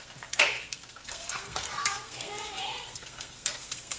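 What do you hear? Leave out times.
Eggs sizzling in a frying pan while a spatula stirs them and knocks against the pan a few times.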